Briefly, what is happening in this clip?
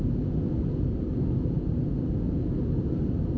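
Steady, unbroken low rumble of engine and air noise inside an airliner cabin.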